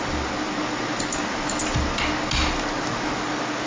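A few scattered keystrokes on a computer keyboard, the clearest two close together about two seconds in, over a steady faint hum.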